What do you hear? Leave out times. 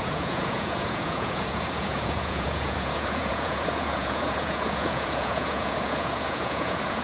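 Creek water rushing steadily over rocks in a shallow riffle. A low steady hum sits underneath for most of it.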